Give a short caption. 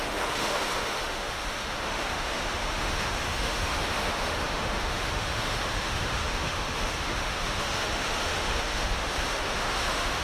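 Rough water and breaking surf, with wind rushing over the microphone.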